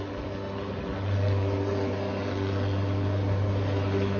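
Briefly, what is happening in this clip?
Disinfectant-spraying tank truck's engine and pump running while a pressure hose sprays with a steady hiss.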